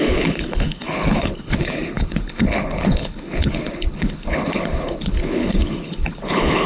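Irregular small clicks and light knocks of hands working on a round baitcasting reel and its cork-handled rod, with a short rustle near the end.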